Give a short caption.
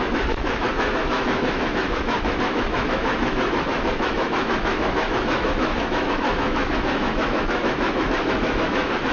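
Steam locomotives 3016 and 3642 working a train up the grade, heard from a carriage: a fast, even beat of exhaust over wheel and running noise.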